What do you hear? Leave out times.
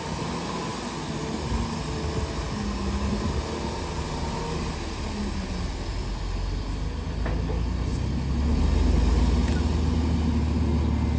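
Diesel engines of heavy dump trucks running as the beds tip up to unload soil.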